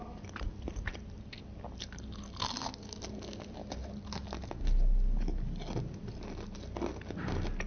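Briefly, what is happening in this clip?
Close-up biting and chewing of crispy breaded fried chicken strips.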